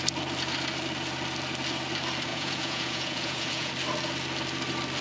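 John Deere 1025R compact tractor's three-cylinder diesel engine running under load, driving an offset flail mower that is chewing through blackberry vines. A steady, even drone.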